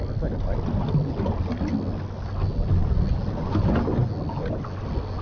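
A fishing boat's engine humming steadily at low speed, with wind noise on the microphone.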